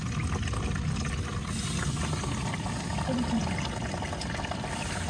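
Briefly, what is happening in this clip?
Water pouring and trickling steadily into a live-fish tank.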